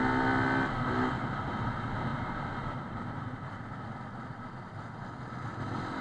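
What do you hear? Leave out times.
Small single-cylinder motorcycle engine running under way, with road and wind noise, through an action camera's built-in microphone. The engine pitch climbs in a few short pulls.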